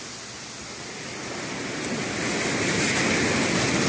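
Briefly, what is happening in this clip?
Rough ocean surf breaking and washing up a sandy beach.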